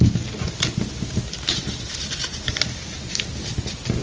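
Origami paper being folded and creased by hand: soft paper rustling with a few sharp crackles, two louder ones about one and two seconds in.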